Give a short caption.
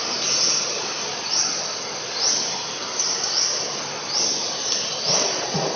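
Forest ambience.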